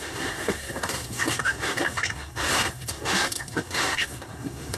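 Dog playing tug with a rope toy on a couch: faint, scattered thumps, scuffles and clicks as it jumps and pulls.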